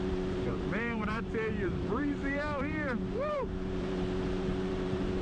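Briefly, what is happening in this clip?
Suzuki Hayabusa's inline-four engine pulling steadily up through the revs.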